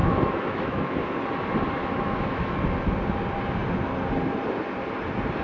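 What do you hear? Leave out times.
Long freight train rolling past, a steady loud rumble of its wheels on the rails.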